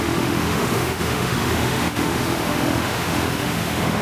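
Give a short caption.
Ilyushin Il-14T's Shvetsov ASh-82T fourteen-cylinder radial piston engine running at a steady speed, propeller turning.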